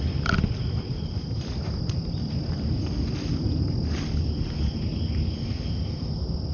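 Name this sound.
insects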